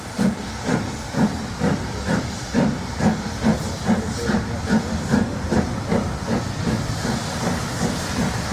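Three-cylinder Jubilee class 4-6-0 steam locomotive 45690 'Leander' working a train away, its chimney exhaust beating about twice a second and quickening slightly, over a steady hiss of steam. The beats fade over the last few seconds as it draws away.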